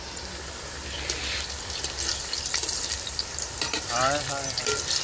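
Chicken pakoras deep-frying in hot oil in a karahi: a steady sizzle that builds from about half a second in, with a few light clicks.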